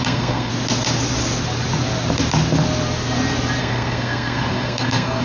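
Keys of a TK618 air mouse remote's mini keyboard being pressed: faint, quick clicks coming in pairs, four times over a few seconds.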